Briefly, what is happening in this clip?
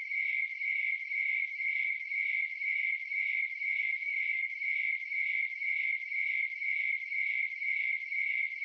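Crickets chirping in a steady, even rhythm, one high-pitched repeating chirp with nothing else beneath it.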